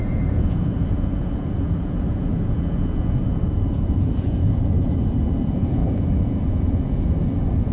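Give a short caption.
Light rail tram running between stops, heard from inside the cabin: a steady low rumble of wheels and running gear.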